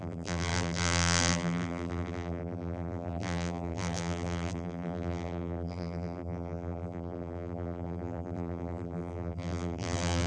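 Road traffic running steadily, with two louder vehicles passing, one about a second in and one near the end.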